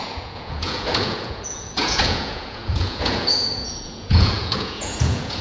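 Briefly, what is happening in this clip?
Squash rally.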